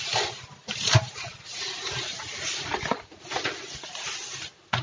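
Cleaning a stainless-steel kitchen sink: a cloth rubbing over the steel, with a few light knocks, the sharpest about a second in.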